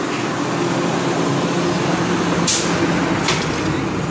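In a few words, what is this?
garbage truck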